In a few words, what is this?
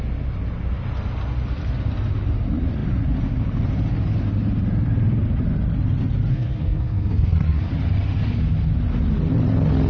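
motorcycle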